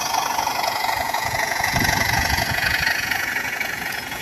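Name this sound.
model train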